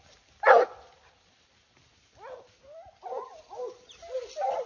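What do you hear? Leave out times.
Bear hounds baying and barking at a bear they have jumped, in repeated bursts.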